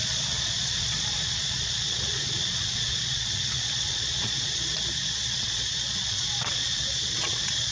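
Steady high-pitched insect chorus, with a low rumble beneath it and a few short sharp clicks in the second half.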